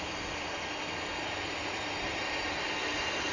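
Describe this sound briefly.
HXD1D electric locomotive running slowly on depot track and drawing near, its steady low hum with higher whining tones growing louder throughout and loudest as it comes alongside.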